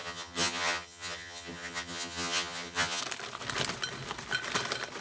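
Crinkling of a Flamin' Hot Cheetos chip bag as it is handled and tipped, with a dense run of small clicks as the puffs pour out onto a dinner plate.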